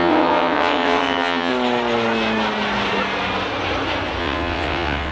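Embraer T-27 Tucano turboprop flying past, its propeller note falling steadily in pitch over about four seconds as it passes.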